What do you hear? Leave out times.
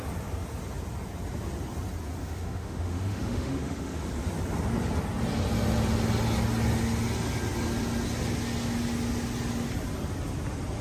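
Truck's diesel engine running at high revs on the road, heard from inside the cab.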